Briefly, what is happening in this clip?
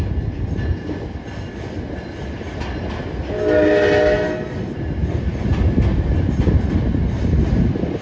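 NJ Transit passenger train crossing a steel railroad drawbridge.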